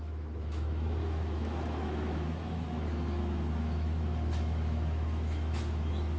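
Skid-steer loader's engine running steadily under load, growing louder over the first second as the machine draws near, with a few brief clanks.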